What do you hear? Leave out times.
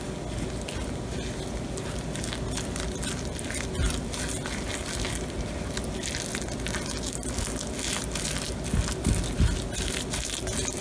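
Spatula folding a wet, floury soda-bread dough in a bowl: faint, irregular scraping and squishing strokes.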